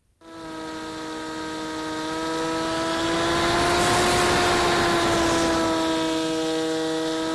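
RC glider in flight: a steady whine with overtones starts abruptly about half a second in, with air rushing over the airframe. The whine rises slightly in pitch and the rush grows louder midway, then both ease off.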